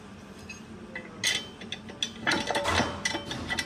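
Steel parts of a Ridgid hydraulic pipe bender clicking and clanking as the ram end is lined up with the bending frame for its pin. The clicks come in a loose string, loudest a little past halfway.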